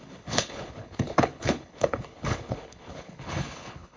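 Scissors cutting open the packing tape on a cardboard box: irregular snips, scrapes and crinkles of tape and cardboard, with a louder cluster of them near the end.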